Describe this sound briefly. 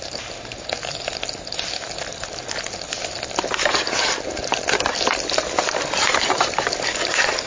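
A spoon stirring mashed avocado dip in a metal camp pot.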